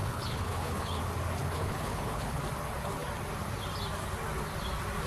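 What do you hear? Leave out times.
Honeybees buzzing steadily at the entrance of a Warré hive as foragers fly in and out.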